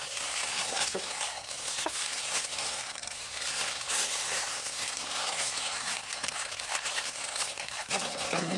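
Thin plastic food-prep gloves crinkling and rustling as hands knead and toss flour- and egg-coated chicken legs in a stainless steel bowl, with many small crackles. A short pitched sound comes in near the end.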